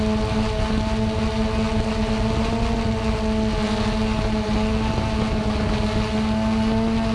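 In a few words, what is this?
drone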